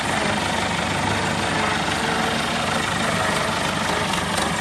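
Forklift engine running steadily as the forklift drives, with a few brief clicks near the end.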